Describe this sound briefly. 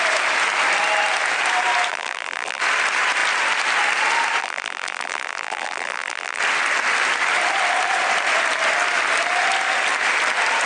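Theatre audience applauding steadily, a dense even clapping that does not let up.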